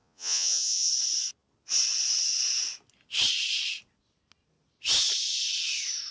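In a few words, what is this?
hiss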